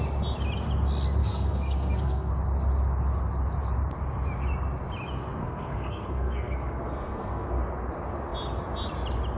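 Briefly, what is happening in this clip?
Small songbirds chirping and twittering on and off over a steady low rumble.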